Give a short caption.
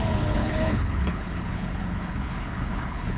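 Car engine idling, heard from inside the cabin as a steady low rumble.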